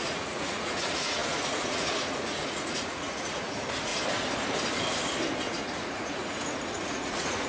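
Empty covered hopper cars of a freight train rolling past, the steel wheels clattering steadily over the rail joints. In the second half a thin, high wheel squeal rises over the clatter, as the wheels grind through the curve.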